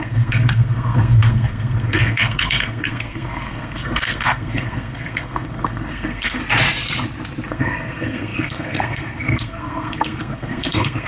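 Scattered small clicks and crinkles of a foil lid being peeled off a plastic portion cup of vegetable stock concentrate, with the cup being handled and squeezed over the pot.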